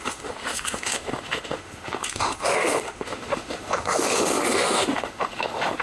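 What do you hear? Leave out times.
Close-miked eating of chewy wide hot-pot glass noodles: wet chewing and smacking clicks throughout.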